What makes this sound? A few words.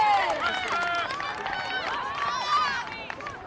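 shouting voices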